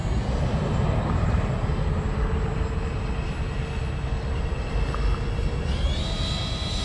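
Electric ducted fans of a radio-controlled Airbus A380 model whining steadily in flight overhead, their pitch rising and settling higher about five and a half seconds in as the throttle is opened, over a low rumbling noise.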